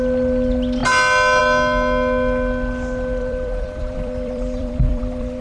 Drée, France - Point d'Ouïe 1
Inauguration du 1er point d'ouïe mondial - Soundwalk - 18/07/2015 - #WLD2015